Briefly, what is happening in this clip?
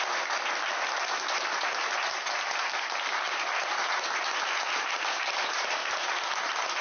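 Audience applauding steadily in a small room, dense clapping throughout, with a few voices calling out over it.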